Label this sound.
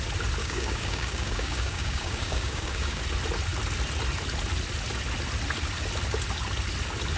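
creek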